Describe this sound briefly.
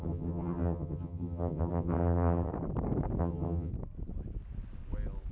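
Wind buffeting an action camera's microphone on a sailboat under way at sea.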